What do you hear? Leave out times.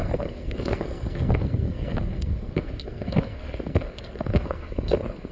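Footsteps crunching on a packed-snow road scattered with sand and grit: a continuous run of irregular crunches and scuffs.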